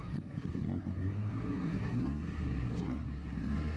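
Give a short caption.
BMW E30 rally car's engine idling steadily.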